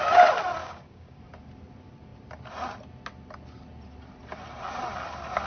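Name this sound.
RC vehicle motor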